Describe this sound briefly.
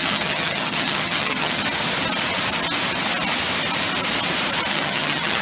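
Hot thermal spring water pouring in a small waterfall over travertine rock, heard close up as a steady, unbroken rush.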